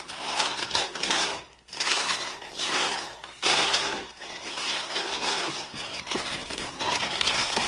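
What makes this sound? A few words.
plastic bag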